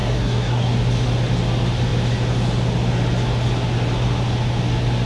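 Steady low machine hum with an even hiss, like a running fan or air handler: the gym's room tone, with no distinct impacts.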